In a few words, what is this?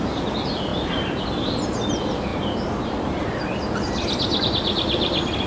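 birds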